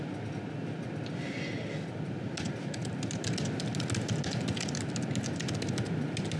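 Typing on a computer keyboard: quick, irregular keystrokes begin about two and a half seconds in, over a faint steady room hum.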